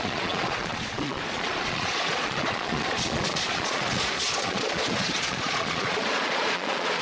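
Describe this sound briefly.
Small waves washing onto a gravel lakeshore, with wind buffeting the microphone throughout.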